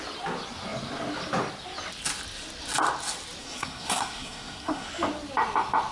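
Kitchen knife chopping garlic cloves on a wooden cutting board: a few separate knocks, then a quick run of about six chops a little past the middle.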